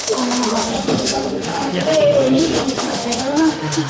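A 3x3x3 speedcube clicking and clattering as it is turned rapidly during a timed solve, with voices in the room behind it.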